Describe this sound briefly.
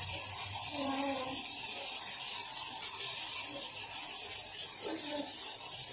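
A toothbrush scrubbing a toddler's teeth, a soft repeated rasping, over a steady high hiss.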